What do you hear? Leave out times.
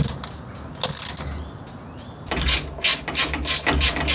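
Cordless drill driving screws to mount a bracket.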